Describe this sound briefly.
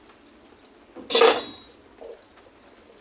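Metal tools and parts clanking on and inside an opened clothes dryer's sheet-metal cabinet.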